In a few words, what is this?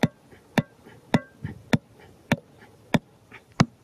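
hammering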